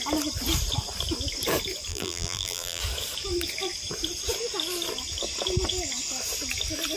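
Crickets and other insects chirping in a steady high chorus, over close-up eating sounds: chewing, lip smacks and fingers mixing rice on plates, with a few sharp clicks.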